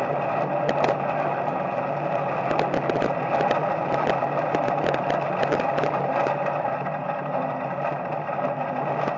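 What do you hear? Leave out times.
Street stock race car's small-block Chevy V8 running steadily at moderate speed, heard from inside the car, with frequent rattling clicks.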